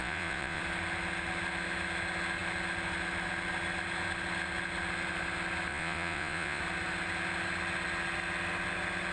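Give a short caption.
Paramotor engine and propeller droning steadily in flight, with rushing air.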